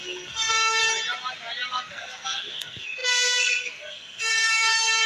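Vehicle horns honking: three flat-pitched blasts. The middle one is short and the loudest, and the last is held for about a second.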